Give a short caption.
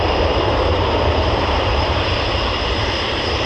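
Panavia Tornado IDS's two RB199 turbofans at full afterburner through the take-off run and lift-off.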